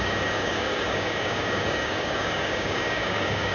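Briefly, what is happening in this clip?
Panasonic hair dryer blowing steadily on hair, a constant rush of air with a thin high whine.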